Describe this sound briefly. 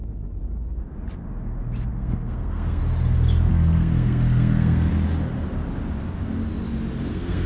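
A road vehicle passing.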